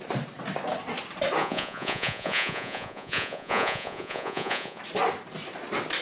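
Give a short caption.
Bernese mountain dog whimpering, with many short, irregular clicks and knocks throughout.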